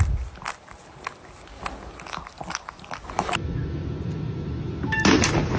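A low thump, then a run of small, irregular, sharp clicks and crunches. After a cut, a Mickey Mouse jack-in-the-box springs open with a loud snap about five seconds in.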